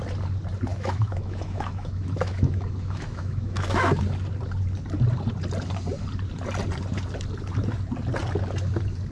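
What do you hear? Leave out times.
Ambience aboard a small boat on the water: light lapping and scattered small clicks and knocks against the hull over a steady low hum.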